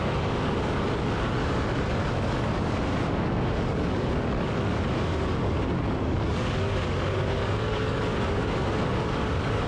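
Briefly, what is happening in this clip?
Onboard sound of a 305 winged dirt sprint car's small-block V8 running at speed, loud and steady, its pitch rising and falling as the car goes around the track.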